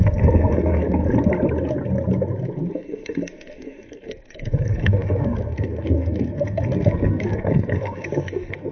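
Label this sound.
scuba bubbles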